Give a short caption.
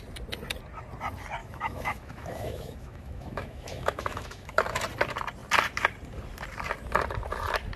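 Puppies playing: short whines and growls from the puppies, over a steady run of clicks and crackles from a plastic bottle being nosed, dragged and chewed on paving stones.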